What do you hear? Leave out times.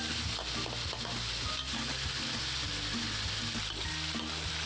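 Pork belly pieces deep-frying in hot oil in a wok, giving a steady sizzle, with tongs stirring and clicking against the pan now and then.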